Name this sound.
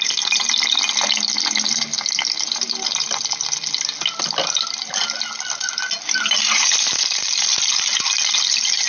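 frying oil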